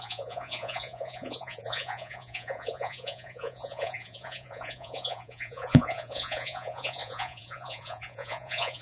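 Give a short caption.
Gold tegu chewing a fish tail: a dense run of small, irregular clicks and crunches over a low steady hum.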